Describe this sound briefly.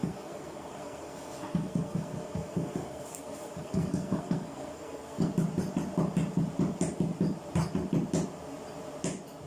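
Hands patting and pressing a ball of bread dough flat on a floured wooden board.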